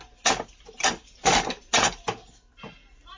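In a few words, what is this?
die press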